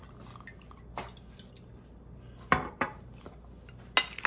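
About five sharp clinks of a porcelain spoon and bamboo chopsticks against a ceramic bowl while chicken pieces are mixed into their marinade. The loudest comes a little past the middle, and two come close together near the end.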